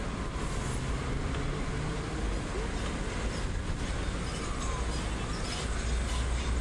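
Strong wind buffeting the microphone: a steady, loud low rushing noise with no distinct breaks.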